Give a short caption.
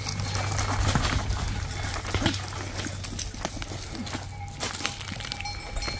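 Footsteps and small stones shifting on rocky ground, heard as scattered soft clicks and taps, with faint voices.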